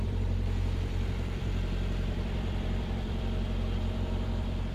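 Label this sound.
diesel engine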